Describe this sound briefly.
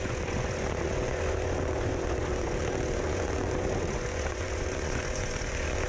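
Mokai motorized kayak's engine running steadily at speed through a prototype ES-kape 2.0 muffler.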